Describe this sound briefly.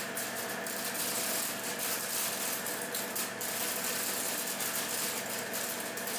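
Metal lathe running with a boring bar taking a roughing cut inside the bore of a crane sprocket.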